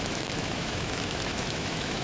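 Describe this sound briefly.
Steady rain hitting a window, with scattered sharp clicks and pops from a crackling wood fire.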